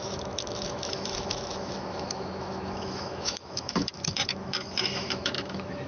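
Handling noise from a handheld camera being jostled, with clicks, knocks and rattling that bunch together about three and a half to five and a half seconds in. Under it runs a steady low hum.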